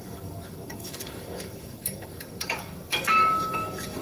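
Brake pad being fitted into the caliper bracket's abutment clips: small metallic clicks and scrapes, with a sharper metal clack a little after three seconds that rings briefly.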